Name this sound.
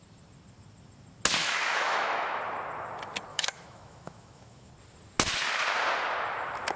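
rifle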